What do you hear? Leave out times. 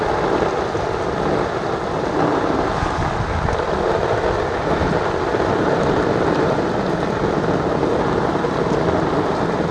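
Steady rain falling on shallow standing water in a street gutter, mixed with water running into a curb drain grate as the leaves clogging it are cleared.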